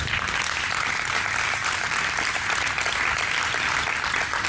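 An audience applauding, the clapping of many hands at an even strength.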